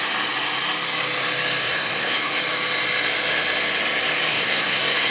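Small electric house water pump running steadily: a constant motor hum with a high whine over it. It is pumping, but the water is not going into the house.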